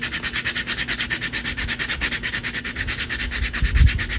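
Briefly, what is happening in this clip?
Coarse sandpaper rubbed in quick back-and-forth strokes over the edge of a plastic model car seat, knocking down a step at the seam.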